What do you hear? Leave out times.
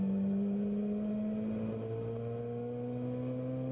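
Honda CRX race car's engine at full throttle, heard onboard, its note climbing steadily through each gear and dropping sharply at the gear changes several times.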